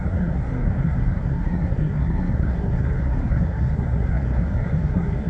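Steady low background hum and hiss with no distinct event: room noise.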